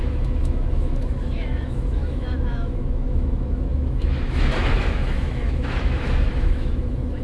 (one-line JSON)
{"title": "vancouver, north harbour, sea bus landing", "description": "sound of the boat motor, slowing down, opening of the doors and people exit thesea bus cabin\nsoundmap international\nsocial ambiences/ listen to the people - in & outdoor nearfield recordings", "latitude": "49.31", "longitude": "-123.08", "timezone": "GMT+1"}